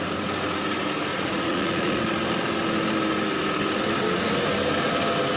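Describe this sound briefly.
Diesel engine of a Renault forest-fire tanker truck running at low revs as it crawls over a rough dirt track, its pitch rising and falling with the throttle. It grows steadily louder as the truck comes closer.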